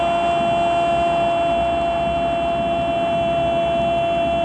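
A football commentator's long, drawn-out goal cry ("Gooool") held on one steady pitch over stadium crowd noise.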